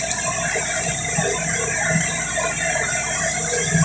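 Torque wrench pulled on a flywheel bolt: faint creaks and scrapes over a steady background hiss, ending in a sharp click.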